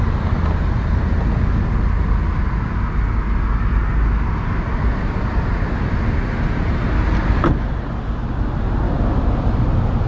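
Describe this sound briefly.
2019 Ford F-250 pickup's engine idling steadily, a low even hum, with three sharp knocks spread through it.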